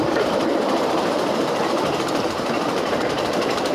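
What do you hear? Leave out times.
Ridable 7½-inch gauge miniature railway cars rolling along the track.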